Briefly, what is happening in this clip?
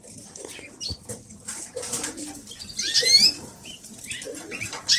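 Caged canaries and goldfinches singing: many quick chirps and whistled notes throughout.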